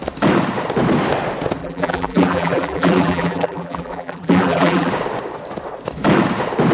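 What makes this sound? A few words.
gunfire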